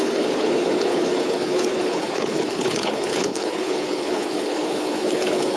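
Inside a moving shuttle bus on a wet road: a steady drone from the engine and tyres, with a hiss of water under the wheels. A few brief clicks and rattles come about three seconds in.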